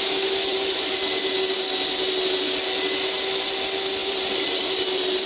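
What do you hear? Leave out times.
Handheld belt sander, fixed on its side as a stationary sander, running steadily at full speed with a constant whine while small wooden box sides are held against the belt.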